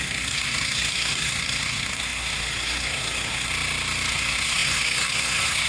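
A motor running steadily on the boat under a constant rushing hiss of wind and water, with one sharp click about a third of half a second in.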